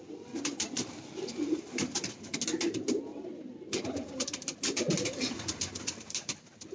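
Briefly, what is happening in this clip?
Domestic pigeons cooing steadily, with many sharp clicks and rustles mixed in.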